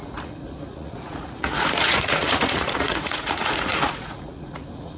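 Plastic bag of shredded cheese crinkling as it is handled and tipped, a dense crackling rustle lasting about two and a half seconds from a second or so in, with only a few faint clicks around it.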